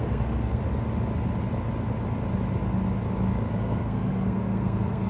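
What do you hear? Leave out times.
Trane XR14 3-ton heat pump outdoor unit running in cooling mode: its Alliance scroll compressor and condenser fan give a steady hum.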